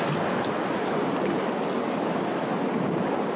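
Steady wash of sea water around a small kayak, with wind and a couple of faint knocks.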